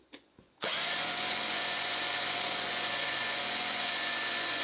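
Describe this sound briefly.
Handheld power drill boring out a metal rivet in a rifle receiver.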